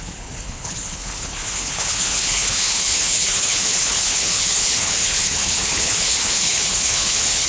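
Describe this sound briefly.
Steady rushing of water spilling over the edge of a flooded dam road and cascading down the spillway's stepped face.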